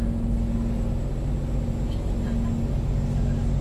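Steady low hum and rumble of background noise, with no speech.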